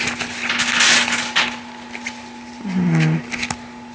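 Coins being handled: a clinking, rattling burst about a second in and a few light clicks. A short hummed voice sounds around three seconds in, over a steady low hum.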